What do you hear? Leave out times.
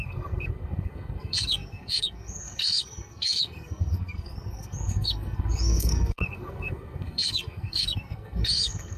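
Downy hawk chicks begging for food with shrill, piercing calls that come in clusters, mixed with shorter down-slurred cheeps. A low rumble runs underneath.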